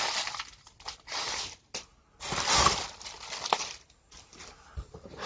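Crinkly plastic packing material being handled and rustled in several irregular bursts.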